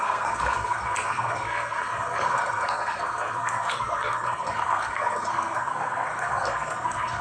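An anarsa frying gently in hot oil in a small kadhai on a low flame: a steady sizzle with small crackles, while hot oil is ladled over its top with a slotted spoon and drips back into the pan.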